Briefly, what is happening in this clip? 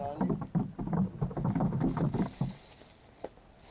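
Nanny goats bleating several times.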